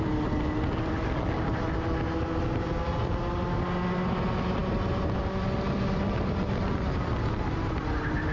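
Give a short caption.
Racing kart engine heard from on board at speed, running under load over a steady rush of noise.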